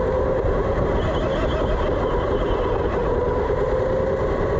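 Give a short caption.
Electric go-kart's motor whining steadily over a rushing noise.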